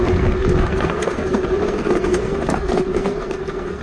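Kugoo G2 Pro electric scooter ridden in first gear over rough off-road ground: a steady motor whine under a stream of irregular rattles and knocks from the scooter jolting over the bumps, with a low rumble.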